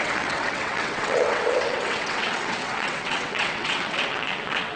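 Audience applauding steadily, with single claps standing out in the second half and the applause easing slightly toward the end.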